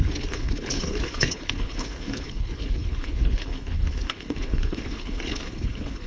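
Mountain bike riding downhill over a rough, rooty dirt trail: a low rumble from the tyres on the ground, with irregular clicks and knocks of the chain and frame rattling.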